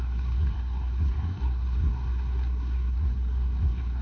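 Tractor diesel engine running steadily with a deep, low rumble.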